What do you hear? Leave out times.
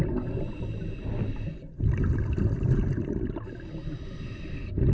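Scuba diver breathing through a regulator underwater: a hiss on each inhale.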